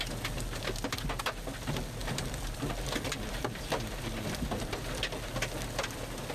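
Heavy thunderstorm rain pelting down: a steady rush with many sharp, irregular ticks of drops striking close by.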